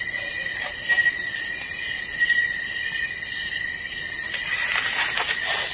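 Steady high-pitched chorus of night insects, crickets trilling, with a few faint rustles.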